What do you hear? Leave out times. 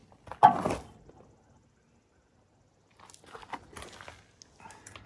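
Handling and walking noises: footsteps crunching on bark mulch and a wooden gauge block knocked and rubbed against a steel sawmill bunk.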